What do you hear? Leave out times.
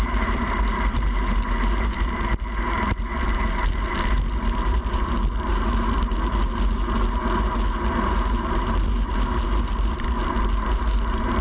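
Loud, steady rush of wind buffeting a handlebar-mounted camera's microphone as a bicycle descends at speed, with tyre hiss on the wet road.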